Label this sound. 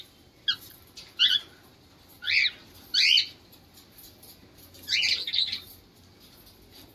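cockatiel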